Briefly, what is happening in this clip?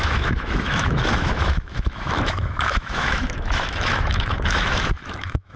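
Churning whitewater in a river whirlpool heard close up through a GoPro that is being dunked under and brought back up: a steady rumble of turbulent water with gurgling and splashing.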